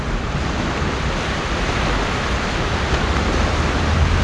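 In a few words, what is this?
ocean waves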